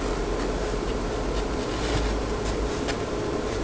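Pencil sketching lightly on watercolour paper: soft, irregular scratching strokes of the graphite tip across the paper, over a faint steady hum.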